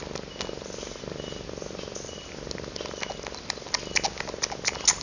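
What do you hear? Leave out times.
A cat purring steadily while a kitten suckles on an adult tomcat's belly.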